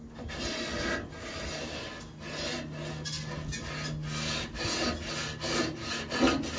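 A hand-held marking tool sliding and scraping along a steel sill panel in short, repeated strokes as it is centred and used to mark the metal, over a faint steady low hum.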